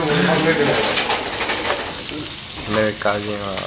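Beef slices and vegetables frying in oil in a small individual tabletop grill pan, a steady high sizzle.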